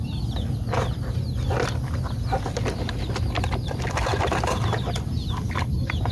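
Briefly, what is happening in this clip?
Birds chirping constantly in short high notes that slide downward, with a few sharp knocks of plastic toy trucks being handled in the dirt, the loudest moments.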